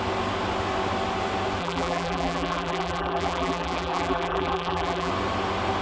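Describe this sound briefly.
Interior running sound of a Tobu 6050-series electric train, heard in a motor car near the cab: a steady rumble with the even whine of the TM-63 traction motors and gearing, and the car's air conditioning running.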